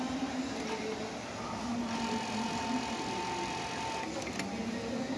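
Industrial hemming sewing machine running steadily while cloth is fed through it, with a continuous mechanical whir. A higher whine and hiss come in for about two seconds in the middle.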